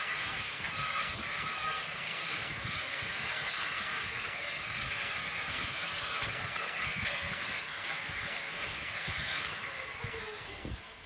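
Angle grinder with a sanding disc running against a spinning wooden jar on a lathe: a steady whirring hiss. Near the end it fades and its pitch falls as the grinder winds down.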